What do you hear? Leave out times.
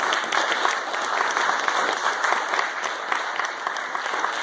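Audience applauding.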